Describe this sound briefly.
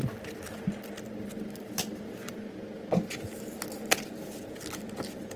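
A plastic mailer bag crinkling and crackling as it is handled and pulled open by hand, with many small sharp crackles.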